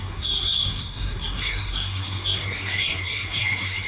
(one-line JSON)
{"title": "texel, duinen, in the forest", "date": "2009-07-05 12:09:00", "description": "morning time in a small forest - dense atmosphere with high wind whispers and several bird sounds including seagulls\nsoundmap international: social ambiences/ listen to the people in & outdoor topographic field recordings", "latitude": "53.08", "longitude": "4.76", "altitude": "7", "timezone": "Europe/Berlin"}